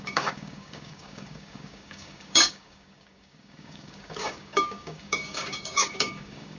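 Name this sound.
spoon and pot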